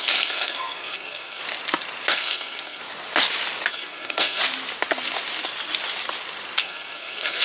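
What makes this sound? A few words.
insect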